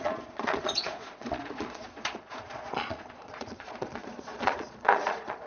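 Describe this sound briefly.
A rubber drive belt being pulled around a tumble dryer drum from behind the machine.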